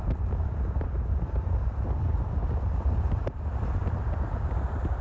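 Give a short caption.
Loud wind buffeting on the microphone over a deep, steady rumble from a moving vehicle, with scattered light ticks and knocks.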